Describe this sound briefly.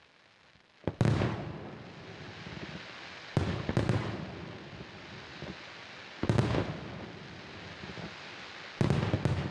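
Aerial firework shells bursting in a display: one bang, a short lull.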